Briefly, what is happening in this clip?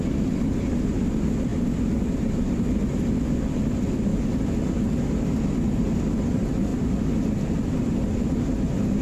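Airbus A321-231's IAE V2500 turbofan engines at takeoff thrust with runway rumble, heard inside the cabin behind the wing during the takeoff roll: a loud, steady, deep rumble.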